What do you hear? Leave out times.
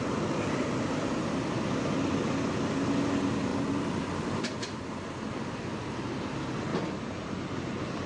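Heavy diesel semi-truck engine idling steadily and loudly up close.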